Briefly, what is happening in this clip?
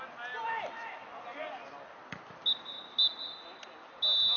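Referee's whistle blown for full time.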